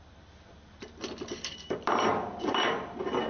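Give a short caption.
Steel parts of a bearing puller and splitter clinking and clanking against each other and the motor shaft as they are handled and taken apart.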